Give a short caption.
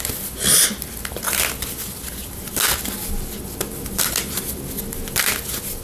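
A deck of tarot cards being shuffled by hand: irregular soft slaps and riffles, spaced out, some sharper than others.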